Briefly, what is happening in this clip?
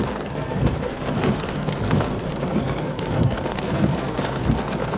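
Heavy rain beating on a car's windscreen and body, heard from inside the car: a dense hiss studded with many separate drop impacts.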